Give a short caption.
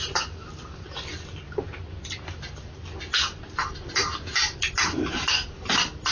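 Metal spoons and forks clinking and scraping against ceramic bowls and plates in irregular clicks, over a steady low background hum.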